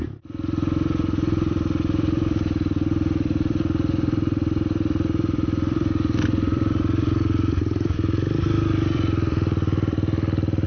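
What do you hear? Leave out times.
Honda Tornado trail bike's single-cylinder engine being ridden, its pitch rising and falling with the throttle.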